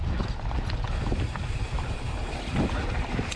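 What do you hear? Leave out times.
Wind buffeting the action camera's microphone as a Polygon Siskiu T8 mountain bike rolls down a dirt trail at speed, with the bike's rattles and knocks over bumps scattered through it.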